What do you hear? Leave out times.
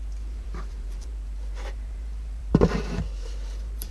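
Utility knife scraping and cutting along the taped edge of a sheet of drawing paper, with paper being handled.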